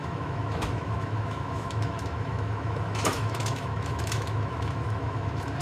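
Kitchen handling noise over a steady low hum: scattered light clicks and knocks, the sharpest about three seconds in, as a packet is handled beside the stove.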